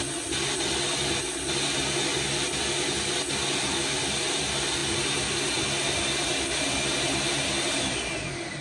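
Ninja countertop blender's motor running steadily at speed, blending chopped ginger in liquid, with its cracked pitcher not locked onto the base and shaking, so it has to be held. About eight seconds in, the motor is switched off and winds down to a stop.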